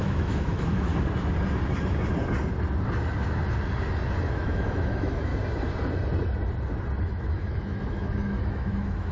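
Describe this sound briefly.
Freight cars of a manifest freight train rolling past close by: a loud, steady rumble of steel wheels on the rails, with repeated clacks as the wheels cross the rail joints.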